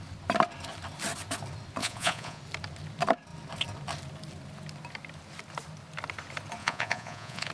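Wooden chopsticks stirring cooked rice and flaked salmon in a pot, with irregular clicks and scrapes against the pot as the scorched bottom crust is mixed in. Two sharper knocks come about half a second in and near the middle.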